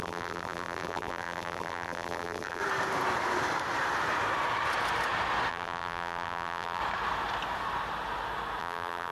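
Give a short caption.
High-speed electric train passing at speed.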